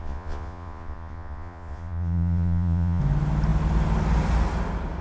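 Car engine pulling away, its pitch rising about two seconds in and then holding steady under acceleration, over a low road-and-tyre rumble. The car is a BMW 6 Series convertible.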